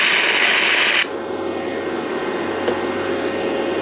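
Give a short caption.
MIG welding arc from a Simder SD5010 Pro multi-process welder sizzling steadily as a bead is laid.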